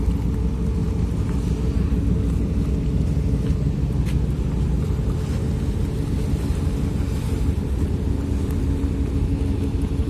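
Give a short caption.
Ferry engines rumbling steadily, a low drone with a constant hum over it.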